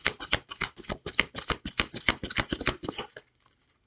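Tarot deck being shuffled by hand: a quick run of soft card-on-card slaps, about seven a second, stopping shortly before the end.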